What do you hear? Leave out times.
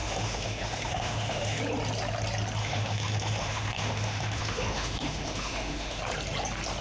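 Water trickling steadily into a fish pond.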